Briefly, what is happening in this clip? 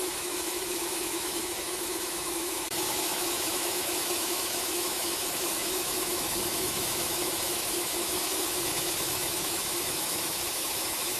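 Large band sawmill running, its blade ripping lengthwise through a thick tree trunk with a steady hiss.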